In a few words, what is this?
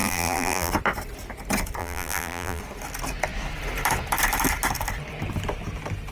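power tool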